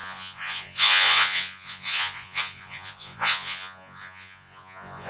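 Dry fallen leaves rustling and crunching in irregular bursts, loudest about one and a half seconds in.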